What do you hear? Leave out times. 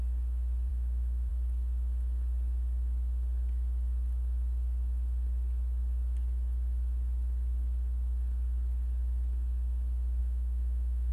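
Steady low hum, even and unchanging throughout, with no other clear sound over it.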